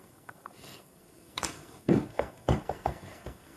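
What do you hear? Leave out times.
Irregular clicks, taps and knocks of a plastic RC radio transmitter case being worked on with a screwdriver and handled at a table.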